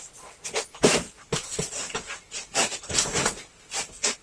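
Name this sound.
breathing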